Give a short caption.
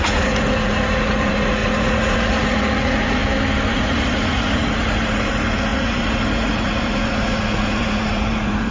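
A level crossing's barrier machinery hums steadily, like an electric motor running, after the barriers have lowered.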